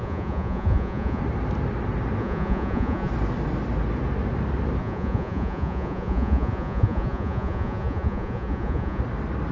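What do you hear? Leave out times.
Road traffic: a steady low rumble of cars and a bus moving through a wide intersection, with a few short clicks.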